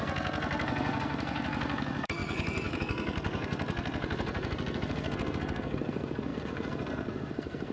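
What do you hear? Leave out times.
Two-wheel walking tractor's single-cylinder diesel engine running under load with a fast, even chugging exhaust beat.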